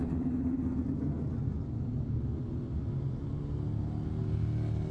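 Monster truck motor running and revving as the truck drives, a loud low drone with held pitches that shift slightly.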